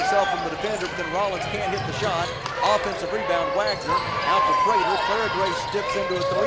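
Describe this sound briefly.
Basketball game on a hardwood court: the ball bouncing as it is dribbled, and many short squeaks of sneakers on the floor as players cut and stop, over the murmur of a gym with voices.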